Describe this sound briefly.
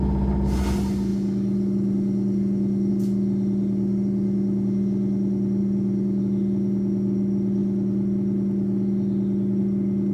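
Steady hum of a SVARZ-MAZ-6235.00 trolleybus's running equipment.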